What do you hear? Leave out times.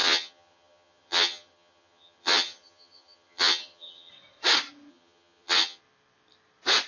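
Kapalabhati (skull polishing breath): forceful exhalations pushed out through the nostrils by a sharp contraction of the belly, each a short sharp puff of air.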